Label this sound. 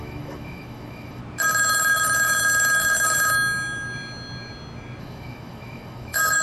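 telephone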